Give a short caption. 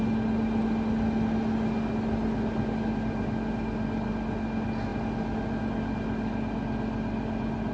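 Volvo crawler excavator running steadily, its diesel engine and hydraulics giving a continuous hum with a few held tones while the hydraulic cab riser moves the cab.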